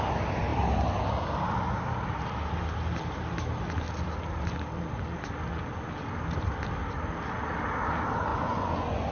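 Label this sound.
bicycle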